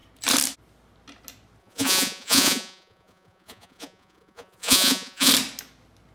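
Red Milwaukee Fuel cordless impact driver hammering in five short bursts, one and then two pairs, as it runs bolts on the transaxle's differential assembly down snug.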